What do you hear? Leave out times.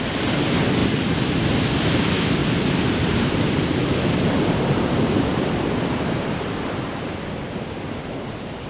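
Ocean surf: a continuous wash of breaking waves.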